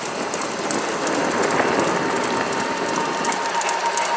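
Golf cart driving along a paved road: steady motor and tyre noise with rattling from the cart, and a thin steady whine that comes in about three seconds in.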